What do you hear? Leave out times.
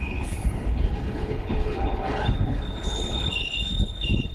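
Electric commuter train pulling into a station platform and slowing, its steel wheels rumbling on the rails.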